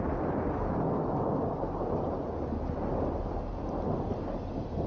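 A long roll of thunder, a deep rumble whose higher crackle slowly dies away.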